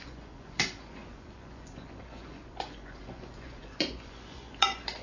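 Eating sounds at a table: quiet chewing of pancit palabok noodles, with a handful of sharp clicks of a fork and chopsticks against plates, several close together near the end.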